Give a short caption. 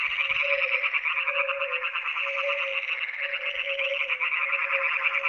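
A dense chorus of frogs calling all at once: many overlapping trains of rapid croaking pulses, over a lower steady pulsing call.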